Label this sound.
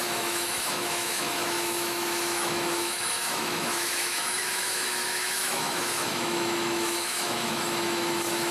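vacuum cleaner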